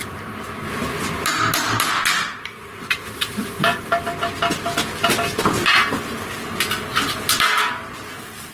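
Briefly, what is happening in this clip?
Sharp metal taps and scrapes of a hand tool worked against a plastered wall and a steel profile.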